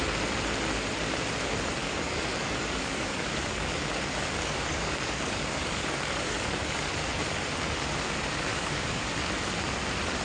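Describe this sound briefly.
Steady heavy rain pouring onto a wet concrete yard and garden plants, an even hiss of falling and splashing water. Late on, a low rumble swells briefly under the rain.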